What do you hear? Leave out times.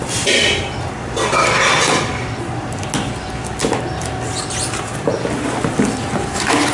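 Cardboard packaging being handled and unpacked: irregular scraping and rustling sweeps with scattered knocks and bumps on the table.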